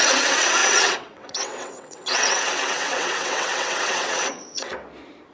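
Power drill driving a 1/4-28 bolt to tighten a bracket, its motor whining steadily in two runs with a brief blip between them. The pitch dips as the bolt takes up, and the drill stops about four and a half seconds in.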